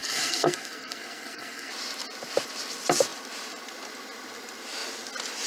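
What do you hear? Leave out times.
Paperbacks being handled on a small wooden book shelf.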